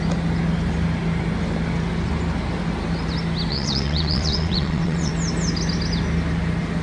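A small bird sings a quick run of high, sweeping chirps from about two and a half to six seconds in, over a steady low hum.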